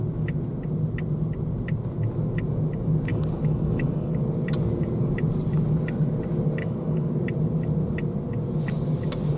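Car cabin sound: steady low engine and road rumble, with the turn-signal indicator ticking evenly about three times a second while the car turns at an intersection.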